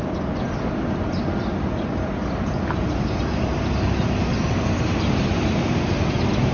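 Steady low rumble of ship engines from a destroyer and the harbour tugs escorting it out, growing a little louder about halfway through. Faint short high chirps are scattered through it, and a thin high whine comes in near the middle and holds.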